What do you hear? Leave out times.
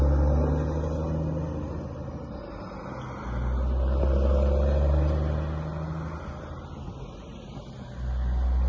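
Diesel semi-truck engine pulling a loaded cattle trailer away under power.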